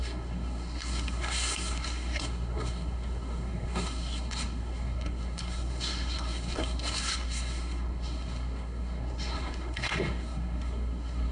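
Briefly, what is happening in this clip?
Cardstock paper petals rustling and scraping as they are handled and pressed into place.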